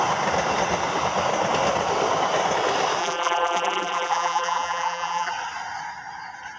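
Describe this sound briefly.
Passenger train coaches passing close at speed, their wheels running loudly over the rails.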